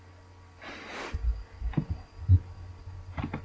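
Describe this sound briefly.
Scattered computer mouse clicks and light desk knocks, irregularly spaced.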